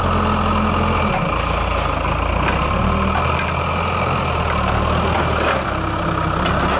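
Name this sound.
backhoe loader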